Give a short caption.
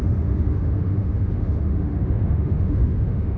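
Car cabin noise from a moving taxi: a steady low rumble of engine and road noise.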